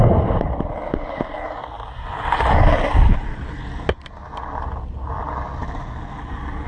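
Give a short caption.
Skateboard wheels rolling and rumbling over a concrete bowl, with a few sharp clacks of the board.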